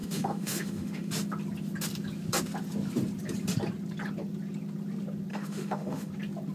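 Boat's outboard motor running steadily, a constant low hum, with scattered sharp clicks and knocks on top.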